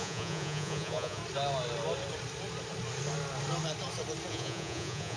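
Off-road trial 4x4's engine running steadily at low revs as it crawls down a steep dirt slope, with people talking in the background.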